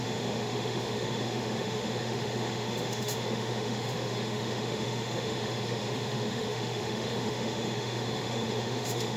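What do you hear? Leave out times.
Steady mechanical hum with a low drone and an even hiss, like a fan or appliance running, with a few faint clicks.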